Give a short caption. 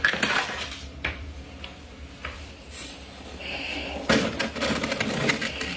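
Fingers pressing and sifting through thick, fluffy humidifier-grown freezer frost, making irregular crunches and crackles, with a few sharper snaps.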